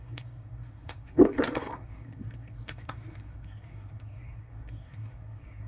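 Bare feet and hands slapping and tapping on wet concrete: a few scattered light taps, with one louder short burst about one and a half seconds in.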